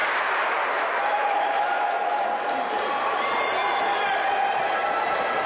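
A starter's gun fires once for the start of a 400 m race, its crack echoing for about a second and a half. Spectators then shout and cheer as the runners go.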